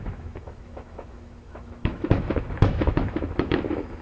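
Aerial fireworks exploding. Scattered sharp cracks come first. A dense run of bangs and crackles starts about two seconds in and thins out near the end.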